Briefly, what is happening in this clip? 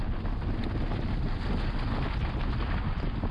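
Wind rushing over an action camera's microphone while a mountain bike rolls fast downhill over rough gravel and rock, its tyres rumbling and its frame rattling on the bumps.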